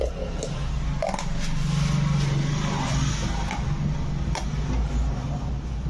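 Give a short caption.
Small plastic paint tub being handled, its snap-on lid pried off, giving scattered plastic clicks and knocks.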